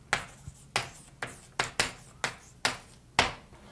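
Writing on a lecture board: a run of short, sharp taps and strokes, about nine, uneven, two or three a second.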